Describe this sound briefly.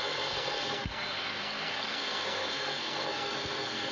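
Abrasive cut-off saw (chop saw) with its cutting disc grinding through square hollow steel tube: a loud, steady whining grind.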